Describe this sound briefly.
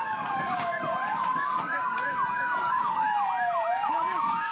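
Several emergency-vehicle sirens sounding at once, their overlapping tones sliding slowly up and down.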